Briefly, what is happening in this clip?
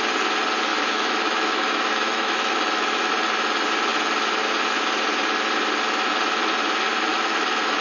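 Film projector running: a steady motor and fan hum with a few steady tones, unchanging throughout.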